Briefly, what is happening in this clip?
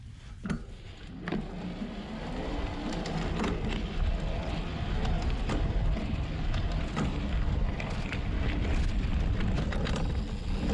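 Electric mountain bike ridden fast on a dirt trail under full pedal assist.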